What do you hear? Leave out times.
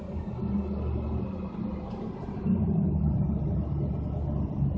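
1994 Cadillac DeVille's 4.9-litre V8 running through its stock exhaust, whose muffler is cracked on top.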